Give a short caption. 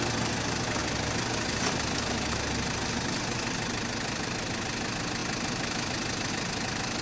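Compact farm tractor's diesel engine idling.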